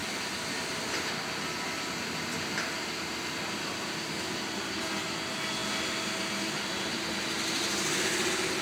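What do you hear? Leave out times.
CNC metal-spinning lathe running, its roller tool forming a spinning 1/8-inch aluminium blank over the mandrel: a steady machine drone.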